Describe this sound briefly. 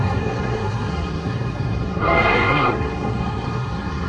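Locomotive air horn of an approaching train on the coastal line, a multi-note chord sounding a long blast, two short ones.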